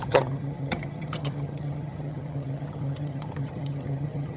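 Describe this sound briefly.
Plastic toy cars and their cardboard box being handled: scattered taps, clicks and scrapes over a steady low hum.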